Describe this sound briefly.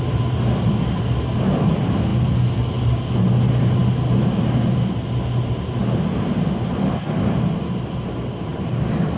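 Guangzhou Metro Line 21 train pulling out of the platform into the tunnel. A low hum and a thin traction-motor whine are heard.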